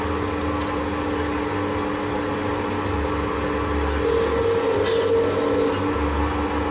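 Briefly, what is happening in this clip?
Electric motor and stripping head of a 680B enamelled-wire stripping machine running with a steady hum.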